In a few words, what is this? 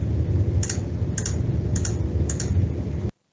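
computer clicks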